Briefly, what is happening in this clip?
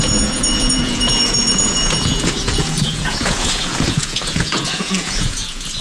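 Farm animals moving about, with many scattered short knocks and clops.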